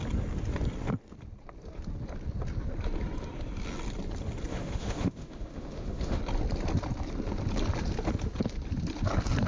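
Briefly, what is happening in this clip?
Mountain bike rolling down a rocky trail.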